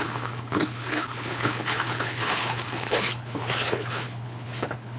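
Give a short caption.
Loose blown-in attic insulation rustling and crunching under a person crawling across it over the ceiling joists, in irregular shuffles with a few sharp knocks. A steady low hum runs underneath.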